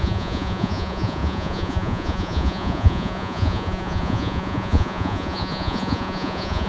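Steady low rumble of distant city traffic, with small birds chirping now and then, more often in the second half.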